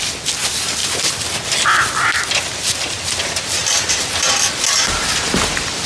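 Footsteps rustling and crunching through dry fallen leaves on a forest path, with two short calls, like a bird's, about two seconds in.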